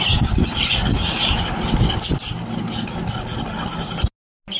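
Hand wire whisk beating raw eggs into mashed banana in a bowl: quick, continuous scraping and sloshing strokes of the wires against the bowl. The sound stops abruptly a little after four seconds in.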